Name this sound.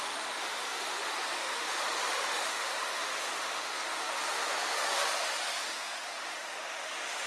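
sea waves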